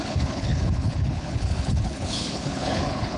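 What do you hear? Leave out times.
Autocar front-loader garbage truck running as it moves up to the dumpsters.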